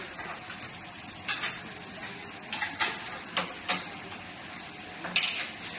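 Irregular metallic clinks and knocks from a spanner on a collet holder's clamping nut as the CNC collet holder is tightened and handled on a metal test stand, about eight sharp clicks spread through.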